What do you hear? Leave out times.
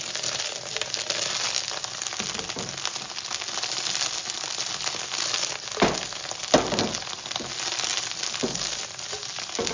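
Paneer cubes sizzling in butter in a non-stick kadai, with a spatula now and then scraping and knocking against the pan.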